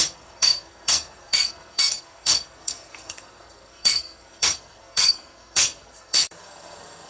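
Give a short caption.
Steel being forged.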